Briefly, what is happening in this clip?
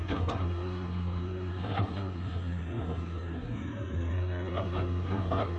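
Komatsu PC200 hydraulic excavator's diesel engine running steadily under load as it digs.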